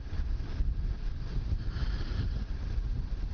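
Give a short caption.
Wind buffeting a microphone inside a motorcycle helmet while riding a Suzuki SFV650 Gladius on wet roads: a loud, steady low rumble of wind and road noise.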